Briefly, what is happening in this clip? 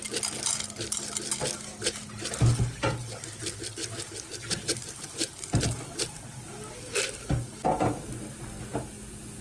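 Crisp fried onions stirred in hot oil in a nonstick frying pan: the oil sizzles while a spatula scrapes and knocks against the pan.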